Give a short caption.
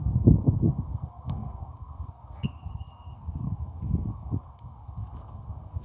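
Wind rumbling on the microphone.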